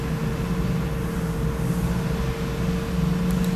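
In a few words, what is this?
room hum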